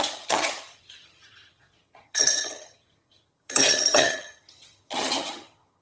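Ice cubes dropped by hand into a highball glass, clattering and clinking against the glass in four short bursts a little over a second apart.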